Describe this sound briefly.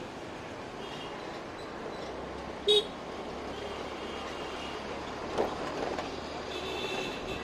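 Motor scooter being ridden along a street: continuous wind and road noise.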